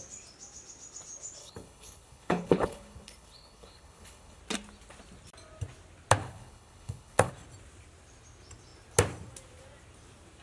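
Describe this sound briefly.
Cleaver chopping through a whole raw chicken on a wooden cutting board.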